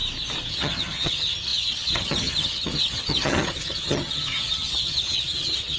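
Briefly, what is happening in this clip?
A crate full of young baladi (Egyptian native) chicks peeping nonstop: a dense chorus of high, downward-sliding peeps, with a few sharp knocks among them.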